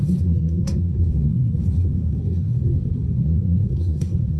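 Steady low background hum of room noise, with two faint clicks, one about a second in and one near the end.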